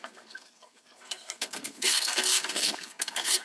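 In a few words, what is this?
scraping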